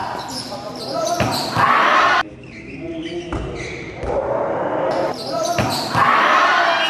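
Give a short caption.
A volleyball rally: sharp hits as the ball is struck and lands, with players and spectators shouting and cheering throughout, in a reverberant covered court.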